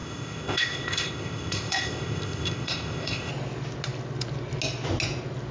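Metal spoon stirring raw shrimp in a ceramic bowl: about ten irregular clinks of metal on ceramic, some with a brief ring.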